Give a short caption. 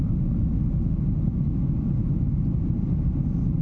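Steady low rumble of engines and airflow heard inside the cabin of a Boeing 777-300ER climbing after takeoff, from its GE90-115B engines.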